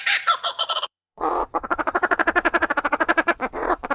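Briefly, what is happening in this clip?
Roller call: harsh, rattling squawks. A short burst comes first.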